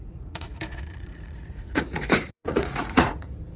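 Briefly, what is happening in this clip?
Small plastic keychain cases, a clear plastic container and metal key rings being handled and set down while packing keychain orders: a string of quick clicks, taps and clatters.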